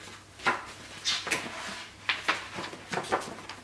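Pages of a paperback book being flipped and its paper fold-out map opened out: a string of short paper rustles and crinkles.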